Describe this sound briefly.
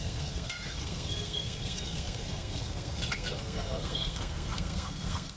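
Eggs sizzling as they fry on a large flat steel griddle, with a few short clicks and scrapes as the cook works over them. A steady low rumble runs underneath.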